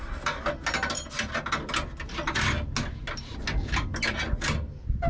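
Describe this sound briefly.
Shift lever of a John Deere Power Shift tractor being worked back and forth through its quadrant, clicking and clunking through the gear positions and into park. The shift linkage has just been repaired so that it goes into park easily.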